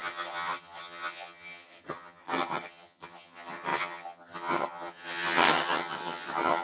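Small plastic toy trucks handled and pushed through dry, gritty dirt: a run of scrapes, crunches and short clicks. The scraping runs longer and thicker about two-thirds of the way through.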